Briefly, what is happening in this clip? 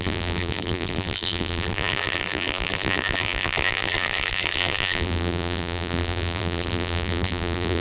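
Small hook sharpener drawn quickly back and forth over a fishing lure's treble hook points, sharpening them.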